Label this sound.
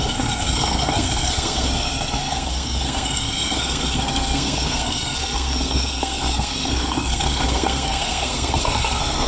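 rotary tumbler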